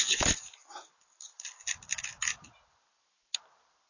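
An ash hurley strikes a sliotar once, giving a sharp crack about half a second in, just after a brief swish of the swing. This is a whipped side-spin strike. Faint rustles and a small click follow.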